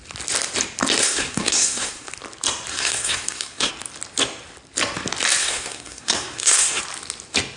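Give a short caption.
Hands kneading, squeezing and stretching clear slime packed with small foam beads, giving a crackling, crunching sound in runs with two quieter pauses.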